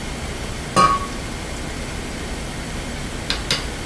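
A metal spoon clinks once against the blender jar about a second in, with a short ring, followed by two faint light clicks near the end over quiet room tone.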